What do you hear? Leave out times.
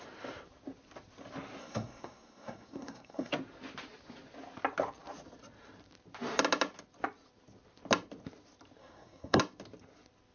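Irwin Quick-Grip trigger clamp being pumped tight: irregular clicks and clacks of the trigger and bar.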